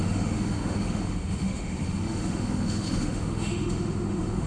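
Auto-rickshaw engine running steadily while under way, heard from inside the open passenger compartment, with road and traffic noise around it.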